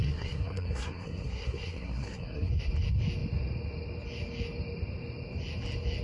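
Crickets chirping steadily in the night, over a low rumble, with a soft thump about three seconds in.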